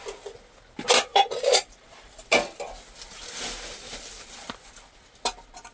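A few sharp knocks and clinks of objects being handled: a cluster of three about a second in, a single one near the middle, and a fainter one near the end, with a soft rustle between.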